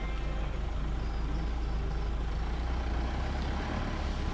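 Motor vehicle driving, with a steady low engine and road rumble.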